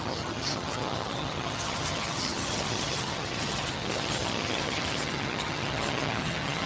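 Steady rushing noise of wind buffeting the camera microphone, with a low rumble and a few faint ticks.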